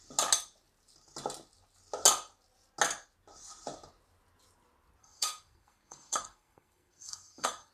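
Hands squeezing and mixing mashed boiled raw banana with spices in a stainless steel bowl: soft squishing and rustling, with sharp knocks against the steel bowl at irregular spacing, about once a second.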